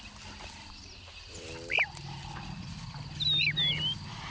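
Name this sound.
elephant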